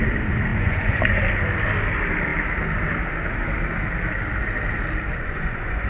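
Steady outdoor background noise, a low rumble with a hiss, and one short click about a second in.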